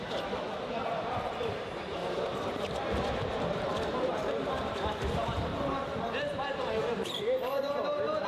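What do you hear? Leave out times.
Freestyle wrestlers grappling on wrestling mats in a large hall: repeated thuds and scuffs of bodies and feet on the mats, amid the indistinct voices of many people.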